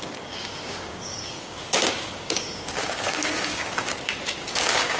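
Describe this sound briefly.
Clear plastic bags crinkling and rustling in bouts as small metal tools are unwrapped.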